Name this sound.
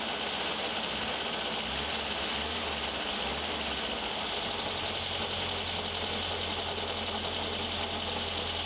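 car engine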